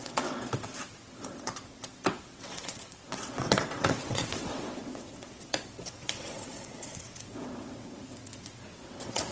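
Scalpel blade cutting and scratching through thin foam packing sheet around a plastic part, with faint, irregular scratches, small clicks and rustling of the sheet.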